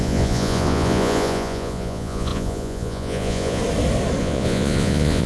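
Surf washing in against a sea wall, a steady rushing noise with wind on the microphone.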